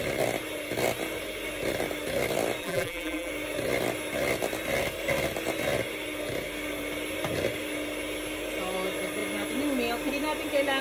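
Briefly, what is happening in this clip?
Handheld electric mixer running steadily, its beaters churning thick, stiff cream cheese in a stainless steel bowl.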